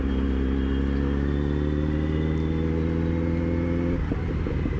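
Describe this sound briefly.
Kawasaki Z900's inline-four engine running under way.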